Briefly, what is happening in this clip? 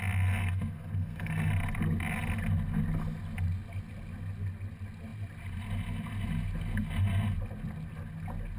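Water rushing along the hull of a sailing keelboat under way, with a steady low rumble throughout.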